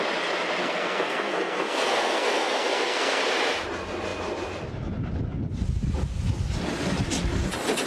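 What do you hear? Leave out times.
Steam locomotive hauling a heavy freight train past at speed: its exhaust and the rumble and clatter of the wagons' wheels on the rails. The sound changes abruptly several times where separate passes are cut together.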